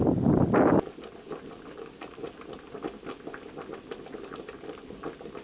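Sheep grazing: a loud rough rustling burst lasting just over a second, then faint, irregular, crisp ticks and patter of grass being cropped.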